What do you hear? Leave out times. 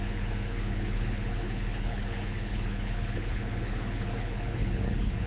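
Steady background hum with a constant hiss, holding several fixed low tones and staying level throughout, like a fan or appliance motor running.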